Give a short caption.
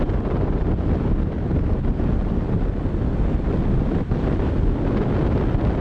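Airflow rushing over a body-mounted action camera's microphone in flight under a speed-flying wing: a loud, steady, deep wind rush.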